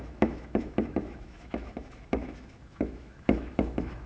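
Chalk writing on a blackboard: an irregular quick run of sharp chalk taps and short scratches, about three a second, as a line of text is written.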